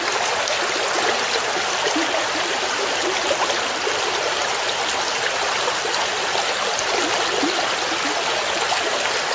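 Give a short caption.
Steady rush of water, an even hiss with no distinct events and no change in level.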